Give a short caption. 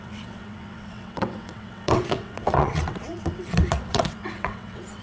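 A toddler knocking and banging on a wooden bed headboard.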